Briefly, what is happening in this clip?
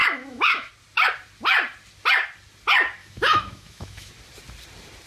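Toy terrier barking.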